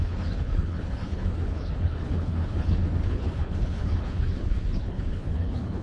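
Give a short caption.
Outdoor ambience: a steady low rumble.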